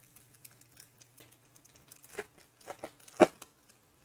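Foil wrapper of an Upper Deck SP Authentic hockey card pack being torn open and peeled off the cards. It gives faint crinkling and small crackles, with one sharper crackle about three and a half seconds in.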